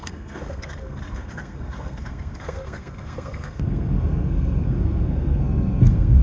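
Scattered light taps and clicks over a low hum in a concrete parking garage. About three and a half seconds in, this changes suddenly to the steady low rumble of road and engine noise inside a car cabin driving on a highway.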